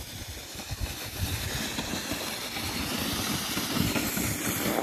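Rumbling, rushing slide of a sled running down a snowy hill, growing steadily louder.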